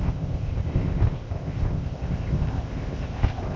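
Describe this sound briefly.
Steady wind buffeting the microphone of a cyclist riding at speed.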